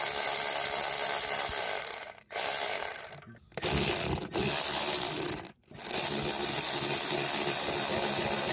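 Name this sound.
electric ratchet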